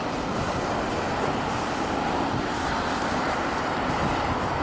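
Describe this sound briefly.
Loaded coal hopper wagons of a freight train rolling past close by: a steady noise of wheels running on the rails, with faint high wheel squeals coming and going.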